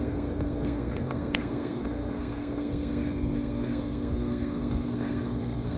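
Steady outdoor chorus of insects, an even high hiss that does not let up, over a low steady hum, with one short click about one and a half seconds in.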